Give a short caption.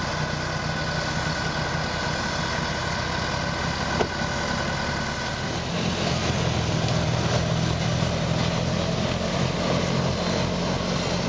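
Vohl VL-350 loader-mounted snow blower running: its 350 hp John Deere diesel engine and the carrying wheel loader's engine make a steady, heavy drone.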